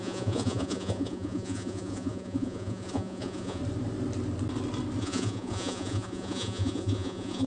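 Spatula scraping and clinking in a pan as fried potato fingers are tossed and stirred into a thick honey-chilli sauce, over a steady low hum. The sound cuts off suddenly near the end.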